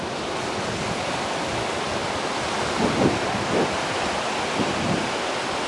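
Pacific surf breaking and washing over a rocky shore: a steady rush of water noise that swells briefly louder about three seconds in.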